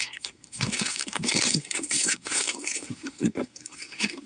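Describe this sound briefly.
Plastic shrink wrap crinkling and tearing as it is stripped off a sealed trading-card box, in irregular crackles and rustles.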